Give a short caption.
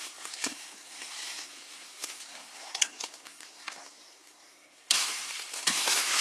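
Cooking sounds: frequent knocks and clinks of utensils.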